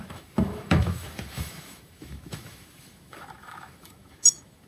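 Plastic parts of a scale-model RC helicopter being handled: a cluster of knocks and rattles about a second in, scattered small clicks, and one sharp, bright click near the end.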